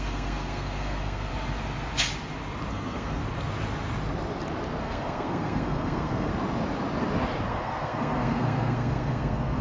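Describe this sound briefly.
Road traffic: vehicles passing along the road, their engine hum swelling and fading away.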